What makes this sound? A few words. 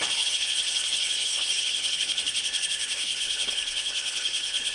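animal chorus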